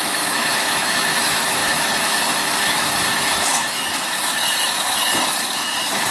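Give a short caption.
New Holland T7 tractor towing a McHale round baler as it picks up and bales grass silage: a steady, loud mechanical noise of engine and baler working.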